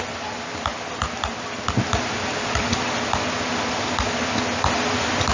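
Irregular light clicks of a stylus tip tapping on a tablet screen while handwriting, a couple a second, over a faint steady hum.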